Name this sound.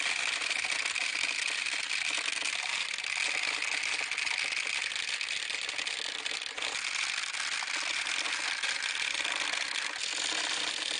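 flowing water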